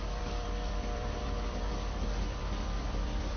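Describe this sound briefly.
Steady hiss and hum of aeration running in live-fish tubs: air pumps driving hoses that bubble the water.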